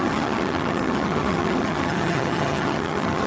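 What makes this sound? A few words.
background hum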